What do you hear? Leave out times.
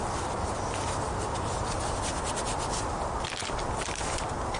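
A few light clicks and scrapes of handling the parts as a rubber water-pump impeller is slid onto the driveshaft of a Johnson 9.5 HP outboard, over a steady background hiss.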